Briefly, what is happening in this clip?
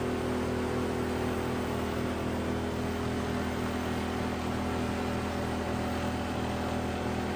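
220-volt single-phase Coltri MCH6 high-pressure air compressor running loud and steady under load, filling a 100 cubic inch tank from 150 to 300 bar, with a low drone and a steady hum.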